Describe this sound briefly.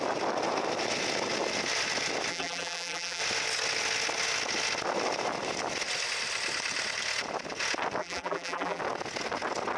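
International Harvester B-275 tractor's four-cylinder diesel engine running steadily under load while it pulls a mounted plough through stubble.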